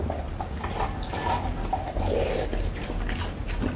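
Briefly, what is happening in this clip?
German Shepherd–Chow Chow mix dog eating raw meat from a glass bowl: chewing.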